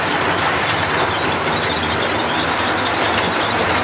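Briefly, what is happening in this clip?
Model trains running on the layout's track.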